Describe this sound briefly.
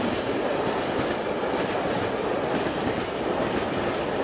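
Long freight train of tank wagons rolling past at close range.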